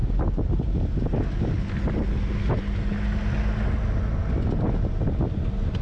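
Vehicle driving on a rough, wet dirt road, heard from inside the cabin: a steady low engine and tyre rumble with frequent short knocks and rattles as it bumps over the ruts.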